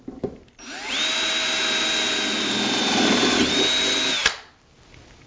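Ryobi cordless drill with a 15/64-inch bit drilling through the sheet-metal panel of a milling machine column: a couple of light clicks, then the motor spins up to a steady high whine that holds for about three and a half seconds. The pitch dips briefly once, then the whine cuts off sharply.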